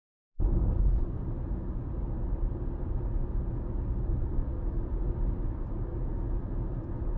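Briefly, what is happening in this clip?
Road and engine noise of a moving car, heard from inside the cabin through a dashcam microphone.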